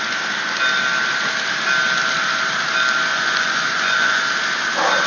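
Sound system of an HO-scale model steam locomotive playing a steady steam hiss with a faint whine. A whistle starts just before the end.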